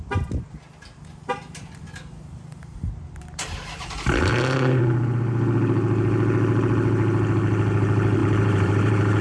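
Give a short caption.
A Dodge Charger Hellcat's supercharged 6.2-litre Hemi V8 is remote-started from the key fob after a few short clicks.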